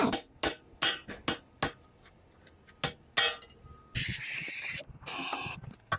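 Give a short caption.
Hand-tool work on a steel heavy-equipment wheel: sharp metal knocks and clanks, some of them ringing, a short scrub of a gloved hand across the rim, and two loud knocks.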